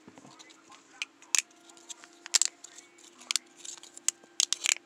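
Irregular sharp clicks and taps of small plastic fidget toys being handled, about eight in a few seconds, over a faint steady hum.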